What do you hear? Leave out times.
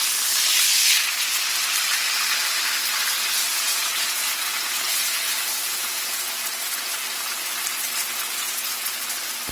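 Marinated pork chops sizzling in a frying pan with garlic butter, a steady hiss with scattered pops and crackles.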